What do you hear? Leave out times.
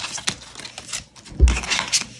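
Cash bills and budget envelopes being handled: rustling and light taps in short, scattered bursts.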